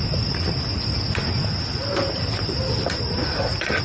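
Crickets trilling steadily as night-time ambience, with a few faint clicks scattered through it.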